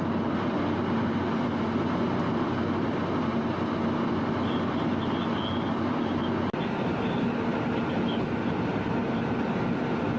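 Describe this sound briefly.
Steady, loud rushing noise of a freight-car fire being fought: fire-hose water streams and flames, over a steady engine hum.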